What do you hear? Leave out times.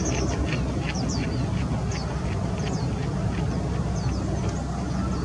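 Female American kestrel calling.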